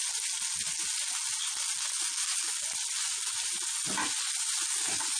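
Sliced red onion, ginger and garlic sizzling steadily in hot oil in a nonstick frying pan, with small crackles. About four seconds in, a brief knock as the pan's contents are stirred.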